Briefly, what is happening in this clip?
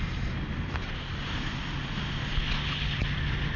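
SUV driving slowly over a dirt forest road: a steady engine drone under tyre and road noise, with wind buffeting a microphone mounted outside the vehicle.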